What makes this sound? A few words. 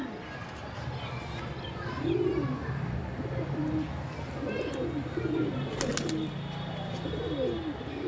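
pigeon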